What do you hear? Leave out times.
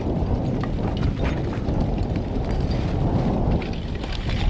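Front of a blocky basalt lava flow crackling and clinking as its cooled crust cracks and loose blocks shift and tumble, in clusters of sharp clicks. Under it runs a steady low rumble of wind on the microphone.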